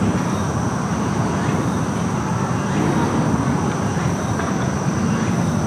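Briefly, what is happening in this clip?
Insects calling in a steady high-pitched drone, over a low, even background noise.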